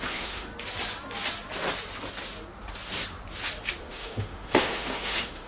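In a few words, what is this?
rubbing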